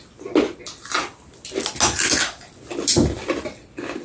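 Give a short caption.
Several people eating rice and egg curry with their hands: chewing and lip-smacking, with fingers mixing rice on steel plates. It comes as many short, irregular smacks and clicks.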